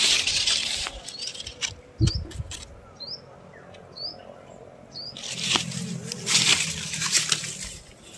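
Guava leaves and branches rustling close by in two spells, one about a second long near the start and a longer one later. A few short high chirps come in the quieter stretch between.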